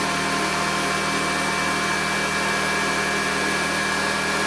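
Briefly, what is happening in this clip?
A 1960 Hoover Convertible Model 31 upright vacuum cleaner running steadily on carpet.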